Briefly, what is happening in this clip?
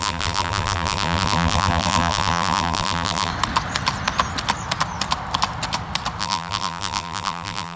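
Hoofbeats of a gaited horse, a steady clip-clop in a quick, even rhythm.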